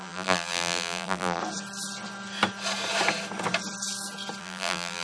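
Sewer inspection camera being pushed along a drain line: irregular clicks and knocks from the push cable and camera head, about one a second, over a steady hum.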